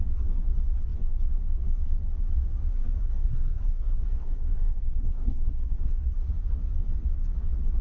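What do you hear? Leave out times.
Jeep driving slowly on a rough dirt trail: a steady, loud low rumble of engine and tyres.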